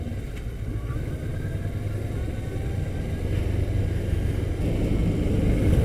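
Motorcycle engine and low road rumble, muffled and faint, rising gradually in pitch and loudness as the bike speeds up.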